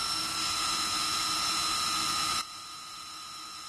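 ZERO 10X Limited 1600 W 10-inch electric scooter hub motor spinning free at full power, about 2,700 rpm, with a steady high-pitched whine over a hiss. A little over halfway through, the sound abruptly drops much quieter but keeps the same steady tone.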